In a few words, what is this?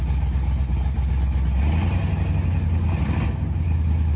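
car engine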